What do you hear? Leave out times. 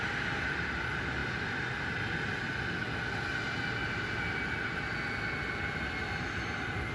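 Boeing 737 jet engines running at idle: a steady roar with a high whine, growing gradually a little quieter.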